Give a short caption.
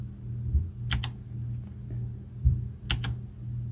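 Blue-switch mechanical keyboard with round typewriter-style keycaps clicking.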